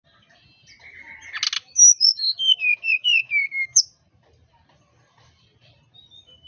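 Brown-chested jungle flycatcher singing: a short buzzy phrase, then a clear run of about eight short whistled notes stepping down in pitch, ending in a sharp high downward note, followed by a few faint notes.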